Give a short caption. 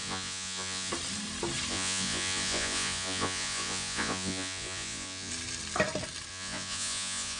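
Onion wedges and garlic cloves sizzling as they fry in oil in a stainless steel pot, stirred with a wooden spoon that knocks against the pot now and then.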